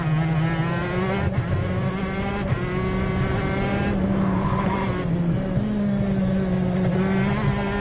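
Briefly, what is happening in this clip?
A TM K9C 125cc two-stroke shifter kart engine at racing speed. Its note climbs in pitch through the gears with brief breaks at each shift, and drops several times as the revs fall going into corners.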